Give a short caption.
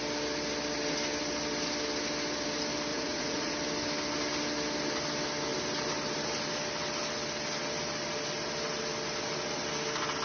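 Model 198 5.3 hp single-phase electric hammer mill running steadily while grinding wood BBQ chips through a 6 mm screen: a steady hum of several tones under a loud, even rush of air and ground material.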